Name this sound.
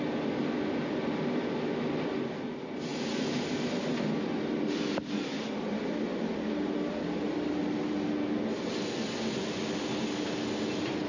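tyre changer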